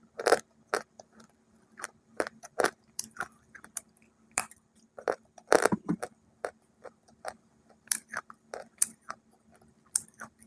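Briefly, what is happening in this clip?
Close-up crunching and chewing of a wet white slate bar.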